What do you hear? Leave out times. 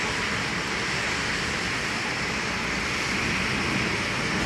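Steady rain falling in a thunderstorm.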